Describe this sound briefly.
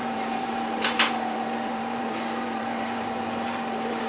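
Small electric blower running with a steady hum.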